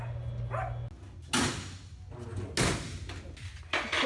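A door being opened, with two loud bangs about a second apart. A low steady hum cuts off about a second in.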